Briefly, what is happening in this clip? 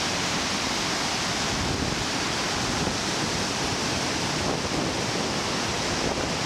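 Steady, full rush of a river in spring flood pouring over a waterfall and through rapids.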